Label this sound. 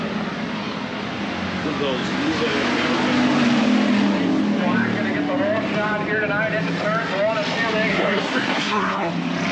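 race car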